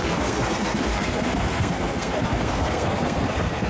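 Swimmers splashing in a pool, with kicking feet and arm strokes churning the water continuously.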